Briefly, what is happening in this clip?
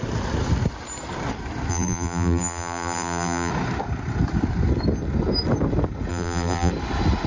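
Mercedes Sprinter motorhome's diesel engine working hard under load as the van crawls through a rocky creek dip and climbs the steep bank out of it, the engine note rising on the climb.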